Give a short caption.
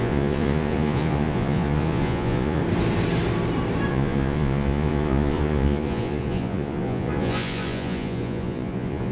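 New York City subway train approaching on elevated track: a steady rumble of wheels and motors.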